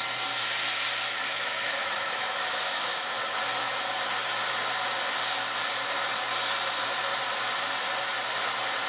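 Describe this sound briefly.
Centrifugal pump running steadily, circulating water through a reservoir test rig with a steady machine whine.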